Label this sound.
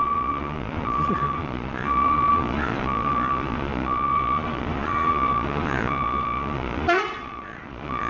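reversing alarm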